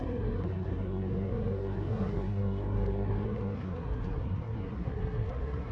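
Motor vehicle engine running under a steady rush of road and wind noise; the engine note sinks slightly and drops away about three and a half seconds in.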